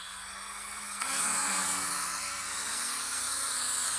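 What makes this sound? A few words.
drone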